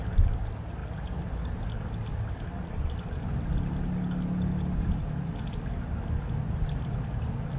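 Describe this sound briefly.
Warm, thin used engine oil pouring steadily out of the open drain hole of a 2015 Yamaha R25's crankcase.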